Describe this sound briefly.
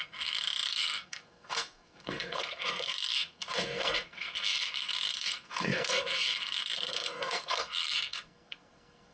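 Hot glue gun being squeezed again and again, a raspy creak each time the trigger pushes the glue stick through, with sharp clicks in between.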